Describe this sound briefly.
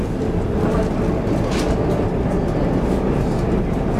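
SL X10 electric commuter train running at speed, heard from inside the passenger car: a steady rumble of wheels on rail.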